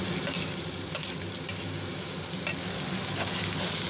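Tomato wedges sizzling in hot oil with fried onions and garlic in a kadai, stirred with a spatula that clicks and scrapes against the pan a few times in the first few seconds.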